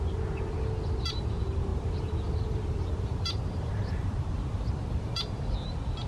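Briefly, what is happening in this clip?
Male red-winged blackbird calling.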